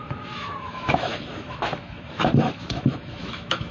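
Kitchen knife chopping bananas on a wooden chopping block: about six sharp, irregular knocks, the loudest two coming close together about two and a half seconds in.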